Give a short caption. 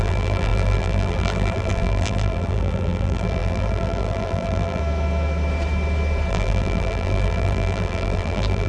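Kubota SVL65-2 compact track loader's diesel engine running steadily at a constant speed, heard from the operator's seat, with a deep hum and a steady whine over it.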